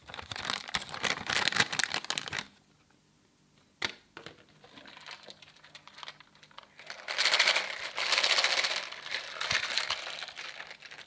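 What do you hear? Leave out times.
Metallic foil confetti flakes crinkling and rustling as hands stir and dig through them.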